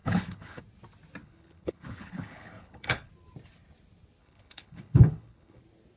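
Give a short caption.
Plastic detergent dispenser drawer of an AEG Öko-Lavamat washing machine being slid out and back in: sliding scrapes and light clicks, a sharp click.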